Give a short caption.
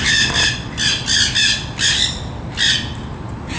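A flock of monk and nanday parakeets squawking nonstop.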